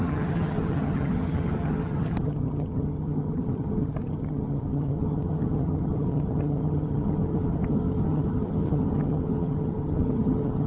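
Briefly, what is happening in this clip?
Wind buffeting the microphone of a camera on a moving road bicycle, with road traffic.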